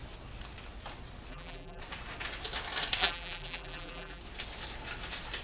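Bible pages rustling as they are turned, in soft, scattered brushes of paper that cluster about two and a half seconds in, with a few lighter ones near the end.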